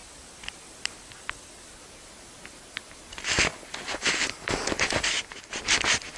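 A few faint clicks, then from about three and a half seconds in, irregular footsteps crunching on snow.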